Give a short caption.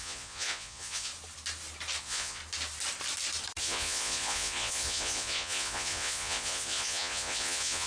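Cotton de Tulear puppies playing on newspaper.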